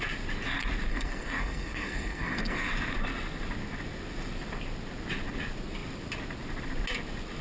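Footsteps and scuffing over a rough stone and rubble floor: irregular crunches, with a sharp knock about seven seconds in and another at the end.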